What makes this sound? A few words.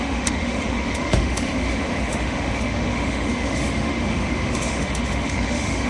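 foil wrapper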